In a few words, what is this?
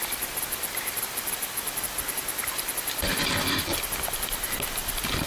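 water splash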